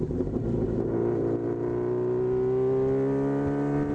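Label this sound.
motorcycle engine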